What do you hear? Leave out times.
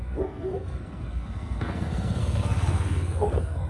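A motor vehicle passing close by.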